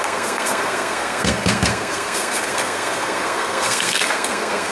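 Knocks and light clicks on a steel plate of sifted flour on a table: a few light clicks, then three quick heavier knocks about one and a half seconds in, and more clicks near the end, over a steady background hiss.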